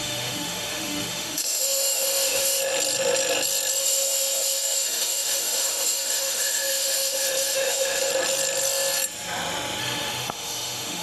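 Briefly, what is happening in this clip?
Bench grinder's abrasive wheel grinding an iron hammer, sparks flying: a steady motor hum under a harsh grinding noise. The grinding changes in strength several times as the iron is pressed against the wheel and eased off.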